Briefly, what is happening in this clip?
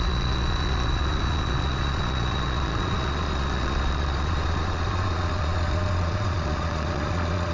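Alvis Stalwart's turbo diesel engine running steadily, powering its Hiab crane's hydraulics. A steady high whine sits over the engine as the crane lifts a gun of around two tons, near the limit of what it can lift.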